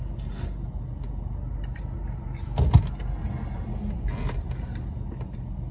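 Steady low hum inside a car cabin, with small mouth and chewing noises and one sharp thump about two and a half seconds in.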